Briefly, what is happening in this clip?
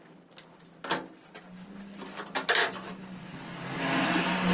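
Workshop work on a wooden build: a small power tool running in short spurts.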